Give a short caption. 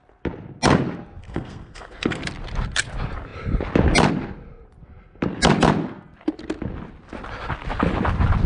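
Pistol fired in a string of about twenty shots, many in quick pairs, with a short ringing tone after a couple of them.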